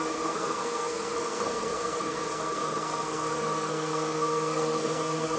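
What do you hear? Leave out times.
Lagler TRIO three-disc planetary floor sander running on a hardwood floor: a steady motor hum over an even hiss from the sanding discs.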